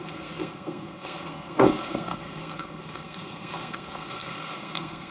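A plastic drink bottle set down hard on a table: one sharp knock about one and a half seconds in, with a few faint small clicks around it.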